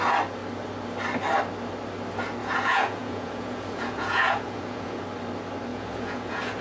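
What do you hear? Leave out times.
Chef's knife cutting raw haddock fillet into chunks: each cut is a short scrape and knock of the blade against the cutting surface.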